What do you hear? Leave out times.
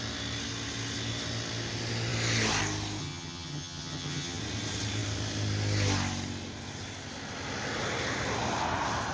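Road traffic.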